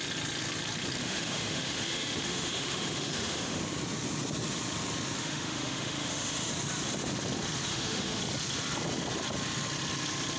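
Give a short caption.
Motorcycle engine running steadily while riding, with tyre noise on the wet road.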